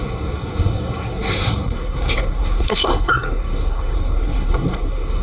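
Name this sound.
clinking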